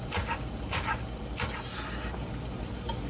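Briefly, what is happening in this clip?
Knife chopping on a cutting board.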